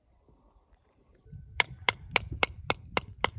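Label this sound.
coconut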